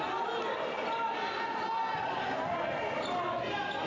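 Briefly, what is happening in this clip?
A basketball being dribbled and bouncing on a hardwood gym floor during play, under the continuous voices of spectators and players calling out, all echoing in a large gymnasium.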